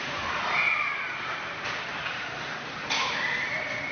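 Ice hockey play in an echoing rink: sharp clacks and scrapes of sticks and skates on the ice. Two held high-pitched tones come over it, a short one about a second in and a longer one near the end.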